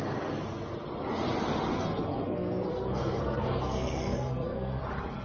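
Motorcycle engine running on the move, mixed with wind and road noise; the engine note rises in pitch from about halfway through as it speeds up.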